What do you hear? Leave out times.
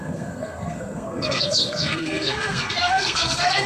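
A chorus of many small birds chirping and twittering in the trees.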